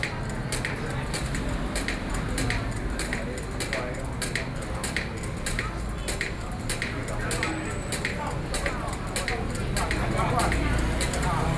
Guangzhou St., Taipei City - Vendors car
Taipei City, Taiwan